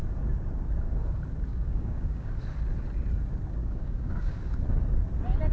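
Steady low rumble of wind buffeting the microphone aboard a small wooden fishing boat at sea.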